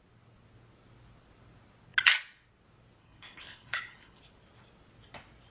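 One sharp clack a little over one and a half seconds in, followed by a few softer clicks and a knock, like hard objects being handled.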